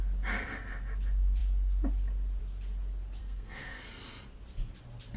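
A woman's audible breaths, two short puffs of breath close to the microphone with a brief small vocal sound between them, over a low rumble that fades out about three and a half seconds in.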